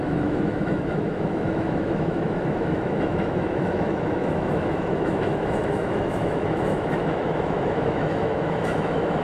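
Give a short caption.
Keikyu 1500-series electric train pulling away and accelerating in a tunnel, heard from the driver's cab. A steady hum comes first.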